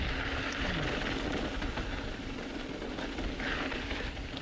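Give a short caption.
Mountain bike descending a dirt singletrack at speed: tyres rolling and crunching over dirt and loose gravel and the bike rattling over bumps, in uneven surges. Wind buffets the microphone with a low rumble, and a steady drone runs underneath.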